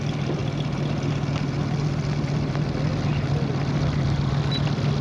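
Moki 250cc five-cylinder radial four-stroke engine of a quarter-scale model P-47 running steadily at an even, low speed, then cutting out near the end.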